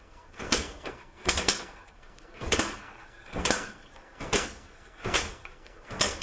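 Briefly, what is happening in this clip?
Small motorcycle engine turned over again and again on its kickstarter with carbon cleaner in the cylinder, pumping the cleaner through the combustion chamber.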